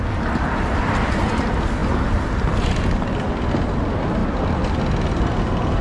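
City street traffic: vehicles passing with a steady low rumble.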